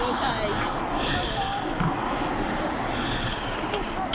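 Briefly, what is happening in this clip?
Indistinct, muffled talking over steady street background noise.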